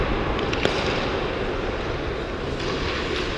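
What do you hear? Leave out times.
Hockey skate blades scraping and carving on rink ice in repeated swells, with a few sharp clacks of sticks and puck.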